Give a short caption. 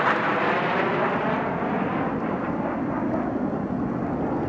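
Three F-15J Eagle fighter jets flying over in formation.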